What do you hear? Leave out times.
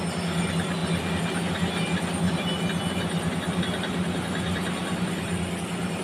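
Large vertical band sawmill running through a trembesi (rain tree) slab: a steady low machine hum with a fast, even pulsing.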